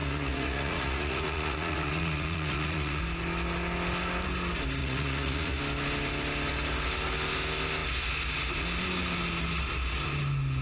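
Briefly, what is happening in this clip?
Onboard sound of a Spec Racer Ford's four-cylinder engine at racing speed, its pitch falling and climbing as the car lifts and accelerates through corners, with several quick gear-change steps. Heavy wind and road noise run under it throughout.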